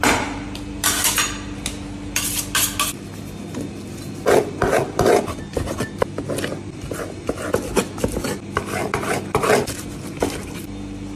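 A cleaver chopping raw sheep liver and heart on a wooden cutting board: irregular sharp knocks of the blade hitting the board, coming fastest in the second half. A steady low hum runs underneath.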